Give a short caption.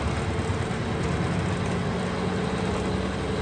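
Isuzu Cubic bus's V8 diesel engine heard from inside the cabin.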